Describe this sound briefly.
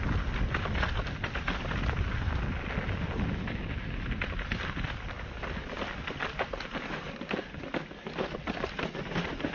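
Mountain bike riding down a rocky singletrack: a dense crackle of tyres rolling over loose stones and the bike rattling on the bumps.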